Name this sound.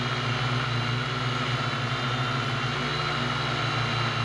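quadcopter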